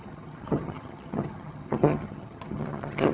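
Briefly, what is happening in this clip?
Boot footsteps on a wooden floor and boardwalk.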